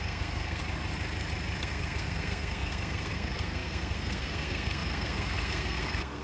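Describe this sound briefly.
Vehicle engine running steadily at low speed, heard from inside the cab with a broad hiss over a low drone.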